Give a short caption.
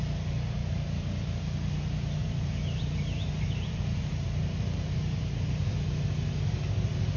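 A steady low rumble throughout.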